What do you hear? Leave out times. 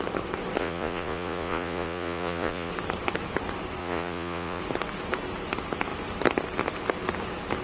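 Steady rain falling, with many separate drops landing close by as sharp ticks.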